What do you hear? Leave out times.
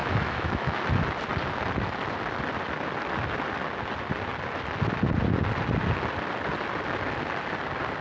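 Heavy rain falling on a concrete road bridge, a steady hiss, with short low rumbles now and then.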